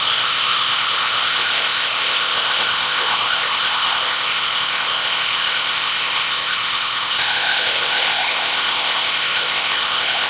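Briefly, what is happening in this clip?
Vertical band sawmill cutting lengthwise through a pine cant as the carriage feeds it past the blade: a steady, high-pitched sawing hiss.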